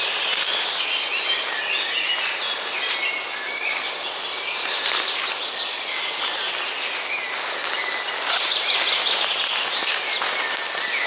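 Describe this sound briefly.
Several songbirds singing in woodland, faint and overlapping, over a steady background hiss. Scattered soft clicks come from someone walking the grassy track.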